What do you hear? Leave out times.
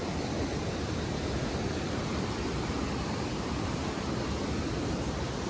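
Tall waterfall pouring down.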